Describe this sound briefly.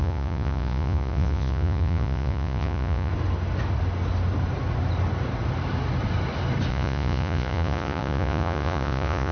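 MBTA commuter train pulled by an EMD GP40MC diesel locomotive, pulling out.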